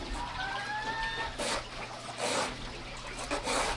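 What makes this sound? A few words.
knife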